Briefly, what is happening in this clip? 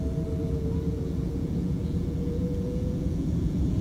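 Cabin rumble of a Boeing 777-200ER taxiing, heard from a window seat over the wing, its Rolls-Royce Trent 892 engines giving a steady low drone.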